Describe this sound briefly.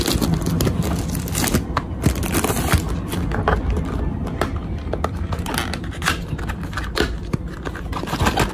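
Product packaging being opened by hand: tearing and crinkling of wrapping.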